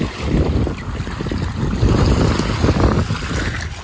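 Wind buffeting the microphone in uneven gusts, with small waves lapping at the lake shore.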